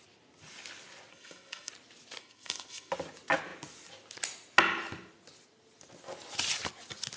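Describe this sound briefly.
A deck of baralho cigano (Lenormand) cards being shuffled and moved about on a table by hand: irregular soft card slides and sharp snaps.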